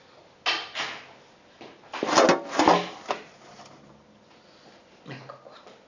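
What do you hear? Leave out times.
Handling noise: a few knocks and scrapes as the camera is picked up and moved and the chair is shifted.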